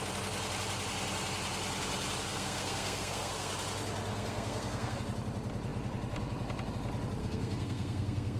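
A 1965 car's carbureted engine idling, with a steady, regular pulsing beat. A hiss over the engine drops away about four seconds in.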